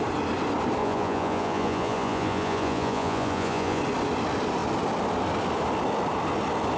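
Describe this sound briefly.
Electric-hauled passenger train running through the station at speed: a loud, steady rolling noise of coaches' wheels on the rails.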